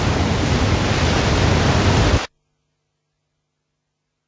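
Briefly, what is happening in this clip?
A steady rushing wash of noise from the film's soundtrack that grows a little louder.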